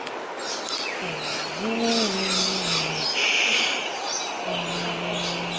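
Birds chirping in a backyard garden, with a faint low hum that bends up and back down once and later holds steady, and a couple of light clicks in the first second.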